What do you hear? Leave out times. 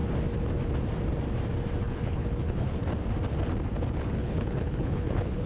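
Steady wind noise buffeting the microphone over a running vehicle engine. The engine hum holds a nearly constant pitch throughout.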